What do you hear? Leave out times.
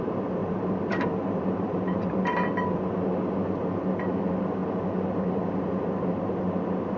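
Light, scattered metallic clinks of hand tools and hardware against the rear brake caliper bracket and hub, some ringing briefly, over a steady low hum.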